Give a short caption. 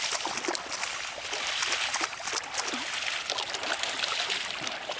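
Pond water splashing and sloshing as people wade through it and slap the surface with their hands: a steady wash with many short splashes.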